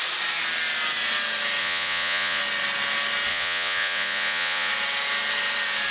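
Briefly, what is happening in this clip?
Electric angle grinder running continuously, its disc grinding and shaping a monkeypod wood tiki carving. The motor's whine wavers up and down in pitch as the disc bites into the wood and eases off.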